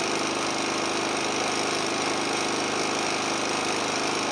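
Poxurio 6000-watt dual-fuel inverter generator running steadily inside its enclosed quiet case, at an even engine speed.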